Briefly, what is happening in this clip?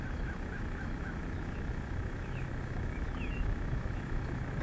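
Open-air ambience on a boat on the water: a steady low rumble with a few faint bird chirps.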